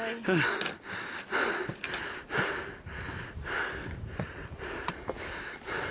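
Hard, fast breathing of a hiker climbing steep stone steps, about two to three breaths a second.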